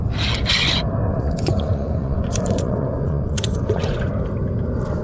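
Rubbing and scattered clicks from a chest-mounted action camera moving against clothing, over a steady low rumble of water and wind.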